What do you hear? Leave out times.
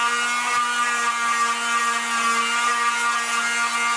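Electric palm sander running steadily against a dry Osage orange walking stick: an even, unchanging motor whine over the hiss of the pad on the wood.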